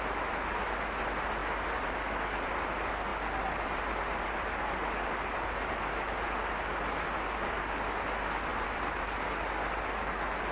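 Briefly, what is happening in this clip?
Large audience applauding, a dense and steady clapping that holds without letup.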